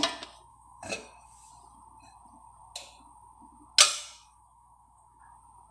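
Kitchen clatter of a metal wok and utensils: four sharp knocks, the loudest about three and a half seconds in, over a steady hiss.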